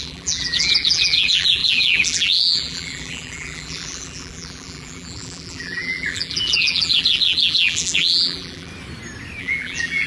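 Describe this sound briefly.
Little bittern chicks begging at the nest as they are fed.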